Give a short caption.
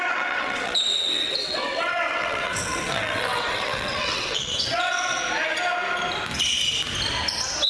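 A basketball bouncing on a hardwood gym floor among the voices of players and spectators talking and calling out, echoing in a large gym.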